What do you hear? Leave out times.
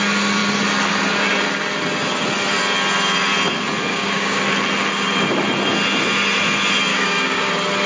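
Mosquito single-seat ultralight helicopter running and hovering.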